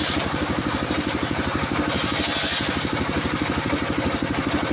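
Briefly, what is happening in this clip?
A 28 hp single-cylinder diesel engine runs steadily with a fast chugging beat, driving a circular saw blade as a log is fed through it. A higher ripping hiss from the blade cutting wood swells and fades several times.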